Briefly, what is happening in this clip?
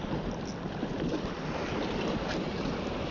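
Strong wind buffeting the microphone over the steady wash of surf, with a few faint high clicks.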